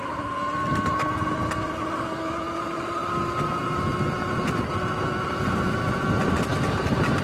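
Sur-Ron X electric dirt bike riding over grass: the motor and freshly replaced chain and sprockets give a steady whine that rises slowly in pitch as the bike gathers speed, over a rough rumble from the tyres on the turf.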